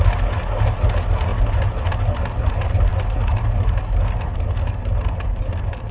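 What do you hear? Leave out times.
Wooden lazy susan turntable spun by hand, its bearing rumbling steadily with small rattling clicks.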